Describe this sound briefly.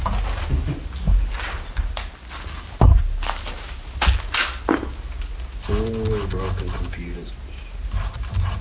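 Footsteps and handling noise over a debris-strewn floor, with scattered clicks and knocks.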